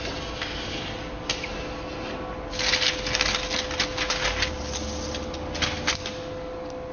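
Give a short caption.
Sheets of plastic window-tint film rustling and sliding on a work table as they are handled and smoothed out.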